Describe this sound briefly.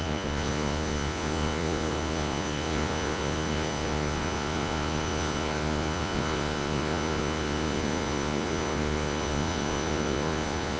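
Steady mechanical rumble and hum of the Singapore MRT, with faint constant high whistling tones over it.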